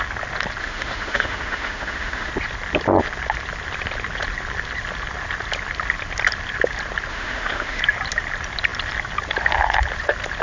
Perunque Creek, Quail Ridge Park, Wentzville, Missouri, USA - Perunque Creek Hydrophone
I dropped a hydrophone into a deep pool in front of a rootwad hoping to record some critters hanging out in the eddy. The hydrophone attracted a lot of fish including one who kept attacking the mic. The fish eventually expressed his displeasure to the intrusion which can be heard at around 54 seconds.
Missouri, United States, 19 June, 09:32